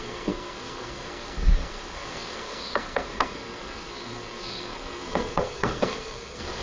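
Knocking on a wooden door: three quick knocks, then three more about two seconds later. A few lighter clicks come near the start.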